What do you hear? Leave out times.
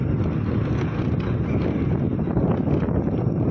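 Steady low rumble of a moving vehicle with wind noise on the microphone.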